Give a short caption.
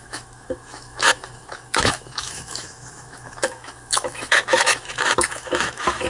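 Close-up chewing and crunching of vegetable wraps and raw vegetables.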